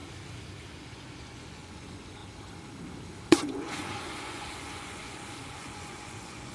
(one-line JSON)
{"title": "East Garfield Park - hot coals dropped into water", "date": "2010-05-30 20:07:00", "description": "summertime sound of hot coals from the barbecue being dropped into a bucket of cold water", "latitude": "41.89", "longitude": "-87.71", "altitude": "186", "timezone": "America/Chicago"}